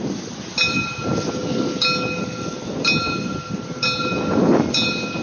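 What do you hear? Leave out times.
Class 52 steam locomotive 52 8177 drawing its train slowly into the station, with a few swells of rushing noise.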